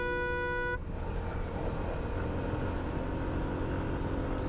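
A vehicle horn sounds with one steady tone that cuts off about a second in. Under it and after it runs the steady wind rush and engine noise of a Suzuki Gixxer SF motorcycle riding along at speed.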